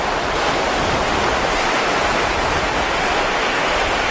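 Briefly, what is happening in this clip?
Sea surf: waves breaking close to shore and washing back in a continuous, rushing wash that swells and eases gently.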